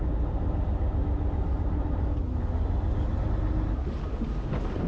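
Fishing boat's engine running, a steady low drone.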